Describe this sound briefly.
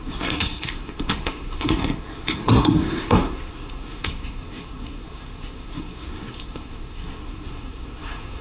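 Pliers and the brass hose fitting of a dishwasher's water inlet valve clicking and knocking as the valve is worked free by hand.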